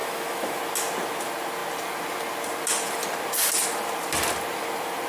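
A few faint, scattered clicks and crinkles of hands handling and smoothing clear paint protection film on a car bumper, over a steady low hiss. The last click, a little past halfway, has a soft thud to it.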